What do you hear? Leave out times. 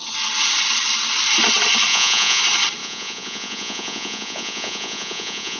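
Toy claw machine's electric motors running as the claw gantry moves.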